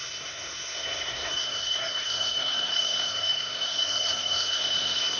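Electric fillet knife running steadily with a constant high whine as its blades slice thinly along a striped bass fillet, taking off the dark red bloodline meat.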